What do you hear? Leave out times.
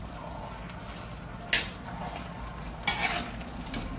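A large spoon stirring thick rice and beans in a big karahi cooking pot.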